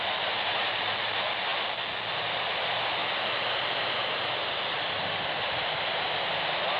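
Steady FM radio static: the hiss of a receiver tuned to the AO-91 (Fox-1B) amateur satellite's FM voice downlink near 145.96 MHz, with no voice coming through.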